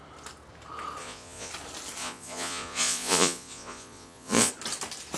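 Footsteps crunching and clattering over debris on a littered floor: a string of irregular sharp steps and knocks.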